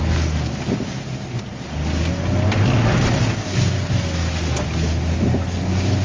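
Ineos Grenadier's engine pulling under load, heard from inside the cabin, as the 4x4 climbs a steep off-road slope with its rear differential locked. The low engine note swells around the middle, with a single knock about two and a half seconds in.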